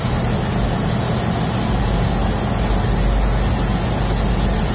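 Diced onions sizzling steadily in oil in a stainless steel skillet as they sauté, over a steady low mechanical hum.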